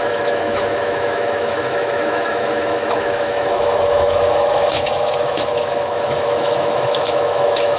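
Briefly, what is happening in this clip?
Electric twin-shaft shredder running with a steady motor whine, broken by a few sharp cracks as pieces catch in the cutters. Late on, a sudden loud burst of crunching and rattling starts as the blades chew into a new load, and it keeps going.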